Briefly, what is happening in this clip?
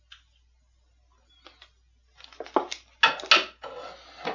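Glass clinking and knocking as a glass bong is handled: a few light clicks early on.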